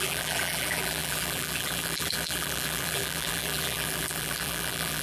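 Three quick light clicks about two seconds in, and a single fainter one later, as a lock pick and tension wrench are worked into the keyway of a Master Lock lockout padlock, over a faint steady hum.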